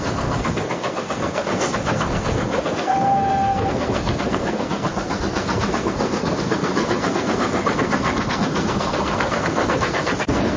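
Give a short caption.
A train running along the track with steady wheel and rail noise and the clickety-clack of wheels over rail joints.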